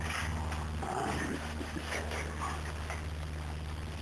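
A small terrier tugging and shaking a plush toy: a few short, faint scuffling noises over a steady low hum.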